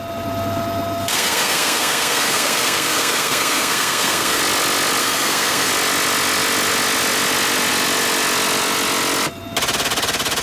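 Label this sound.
machine gun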